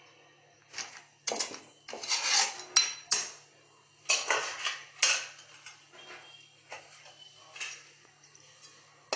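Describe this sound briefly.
Metal spoon clanking and scraping against an aluminium pot as crab pieces in thick curry are stirred: a string of irregular knocks.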